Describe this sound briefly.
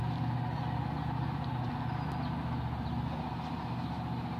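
A steady low drone of an idling engine, with a few faint high chirps scattered over it.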